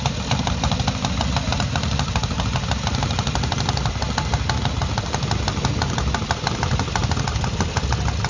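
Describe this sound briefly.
Several vintage British motorcycle engines idling and running together: a steady, rapid, overlapping patter of exhaust beats.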